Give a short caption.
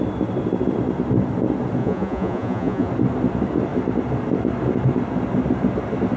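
Fireworks display: a dense, irregular run of dull bangs and rumbling booms, with no break between them.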